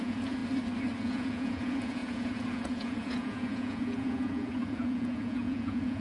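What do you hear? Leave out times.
Chicken wings sizzling in a sticky teriyaki glaze in a frying pan, over a steady low hum.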